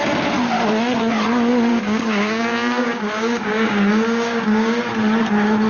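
Drift car sliding sideways through a corner, its rear tyres squealing in wheelspin while the engine is held at high revs, the note wavering slightly with the throttle.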